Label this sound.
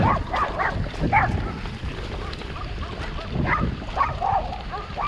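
dog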